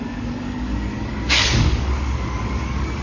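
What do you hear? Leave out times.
McNeilus rear-loader garbage truck at work.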